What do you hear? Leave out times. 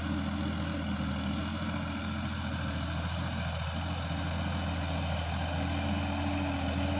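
Sonalika DI-50 RX Supreme tractor's diesel engine running steadily under load as it drives a rotavator through the soil.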